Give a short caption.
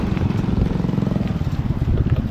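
An engine running steadily with a low, rapid, even putter, with a few faint clicks over it.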